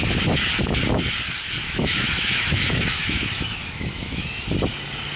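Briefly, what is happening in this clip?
A radio-controlled monster truck's motor whining at a distance, under uneven gusts of wind buffeting the microphone.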